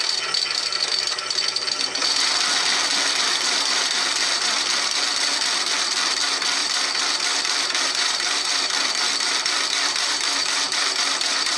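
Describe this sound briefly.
Metal lathe running in back gear while turning a weld-built-up steel part: a steady, fast rattle from the geared headstock under the cutting tool.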